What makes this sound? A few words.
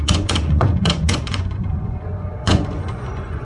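elevator chime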